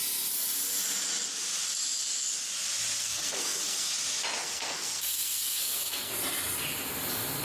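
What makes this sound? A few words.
hiss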